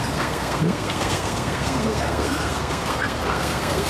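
A dog vocalising: a short, loud bark about a second in, then softer whining calls around the middle.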